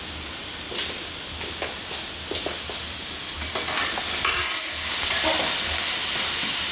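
Steady hiss of room tone through a non-professional camcorder microphone, with a few faint clicks and a short rustle about four and a half seconds in.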